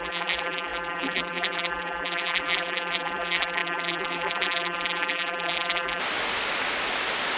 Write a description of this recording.
Rain falling on trees in an inner court yard